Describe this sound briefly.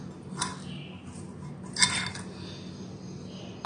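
A metal spoon clinking against a glass bowl while stirring grated paneer filling.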